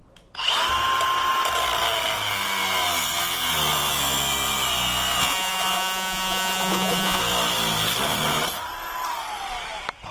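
Milwaukee M18 Fuel cordless angle grinder starting about half a second in with a rising whine, its cut-off disc grinding through the shackle of a Master Lock M40XD padlock for about eight seconds. Near the end the disc comes off the lock and the motor winds down with a falling whine.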